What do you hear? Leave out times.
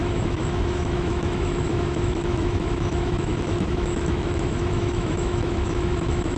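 Spray booth ventilation fans running: a steady rush of air with a constant hum.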